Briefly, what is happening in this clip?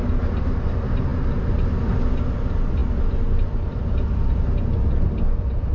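Coach bus on the move: a steady low engine and road rumble with a thin droning tone above it that wavers slightly.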